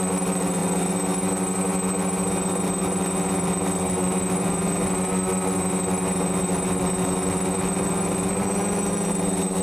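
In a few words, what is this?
quadcopter drone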